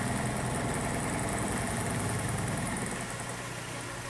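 Vertical milling machine running a 3/4-inch insert end mill across 3/4-inch key stock, cutting a slot 1/8 inch deep: a steady, rough cutting noise over the spindle's hum, dropping a little about three seconds in.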